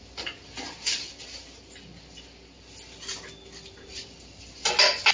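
Light handling noises of a parcel's packaging: scattered soft clicks and rustles, with a few louder sharp knocks about four and a half seconds in.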